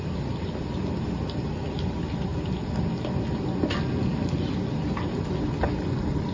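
Steady rushing and sizzling from a large aluminium kadhai on a gas burner as raw mutton pieces are dropped into fried onions in hot oil, with a few light knocks.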